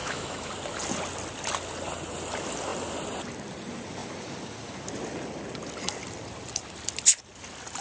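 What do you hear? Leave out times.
Atlantic seawater washing against shoreline rocks, with wind on the microphone.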